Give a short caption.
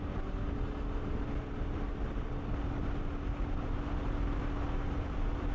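Motorcycle engine running steadily at cruising speed, its note held even, with wind rushing over the microphone.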